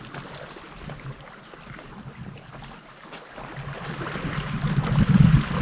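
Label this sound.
lapping water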